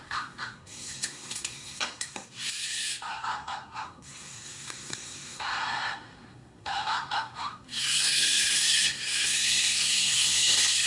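Electric servo motors of a Lego Mindstorms EV3 robot whining as it runs a program, driving and turning on its tracks. The whine comes in short spurts with a few sharp clicks, then runs longer and louder near the end, its pitch falling and rising as the motors slow and speed up.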